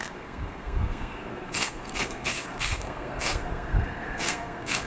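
Aerosol spray can hissing in a string of short bursts, a few a second, as paint is sprayed onto a section of PVC pipe.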